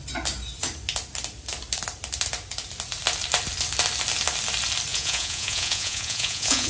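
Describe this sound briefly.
A tempering spluttering in a little hot oil in an iron kadai: mustard seeds, chana dal and urad dal crackling with many sharp pops.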